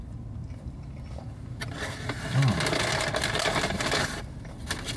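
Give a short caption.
A mouthful of fish sandwich being chewed quietly.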